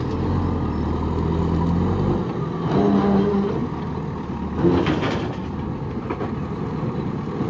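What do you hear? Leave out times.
JCB backhoe loader's diesel engine running and revving up and down as it works the hydraulics to dig and lift, with several clanks and rattles of the steel bucket and of soil and stones hitting the dump truck's bed.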